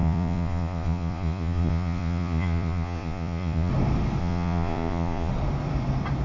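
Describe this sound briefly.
A steady low mechanical hum runs throughout, with a few light metallic clicks as brake pads and caliper are handled at the wheel hub.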